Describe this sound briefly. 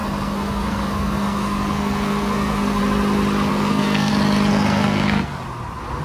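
Highway driving noise heard from a moving vehicle with the window open: loud rushing road and wind noise.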